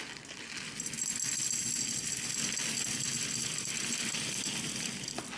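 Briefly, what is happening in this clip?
Dry grains poured from a plastic bag into a glass jar.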